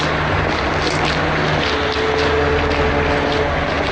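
Footsteps on cobblestones, short scuffing steps about two to three a second, over a steady low hum.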